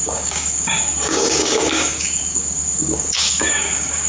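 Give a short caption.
Close-miked noodle eating.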